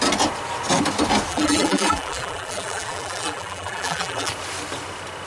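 A wooden fan mounting ring knocking and scraping against the edges of a cut-out in a van's sheet-metal roof as it is pushed into place: a quick run of knocks in the first two seconds, the loudest about two seconds in, then faint rubbing.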